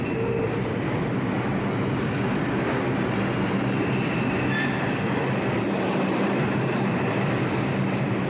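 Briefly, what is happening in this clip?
A New York City subway train running into the station and along the platform.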